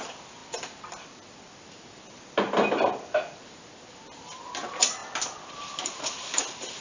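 Quilted moving blankets being pulled and dragged off an antique cutter sled: scattered knocks and clicks, a loud rustle about two and a half seconds in, then lighter rustling with small clicks and a faint creak.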